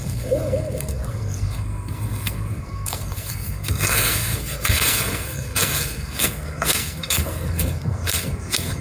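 Long-handled hoe chopping and scraping into red soil and weeds: about eight sharp, irregular strikes in the second half, roughly every half second.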